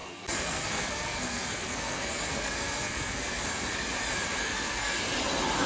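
LNER InterCity 225 train, Mark 4 coaches and a Class 91 electric locomotive, passing close by along the platform: a steady rush of wheels on rails that begins abruptly about half a second in and grows louder near the end as the locomotive goes by.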